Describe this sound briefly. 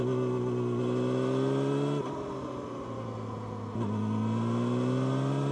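A 2019 Yamaha YZF-R6's inline-four engine through an Akrapovic megaphone slip-on exhaust, heard from the rider's seat while under way. Its pitch climbs under acceleration and drops sharply at each gear change, over and over, with a few stretches where it falls away as the throttle is eased.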